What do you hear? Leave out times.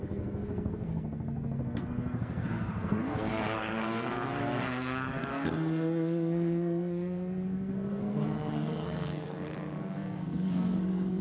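Twin-engine Mini Cooper race car revved repeatedly while standing still, the engine pitch rising and falling with each blip.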